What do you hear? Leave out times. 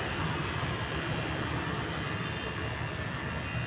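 Electric hair clippers buzzing steadily while cutting short hair.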